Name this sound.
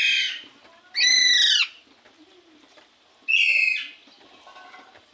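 parakeet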